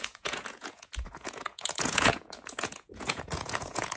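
A shiny plastic blind-bag packet crinkling sharply and irregularly as it is handled and torn open.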